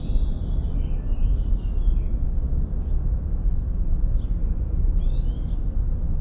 Niévroz, Rue Henri Jomain, blackbird
Niévroz, France, 30 April 2011